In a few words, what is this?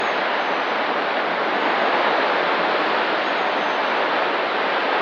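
ocean waves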